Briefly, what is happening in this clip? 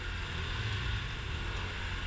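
Motor scooter's engine running at low speed, with a steady low rumble of road and wind noise.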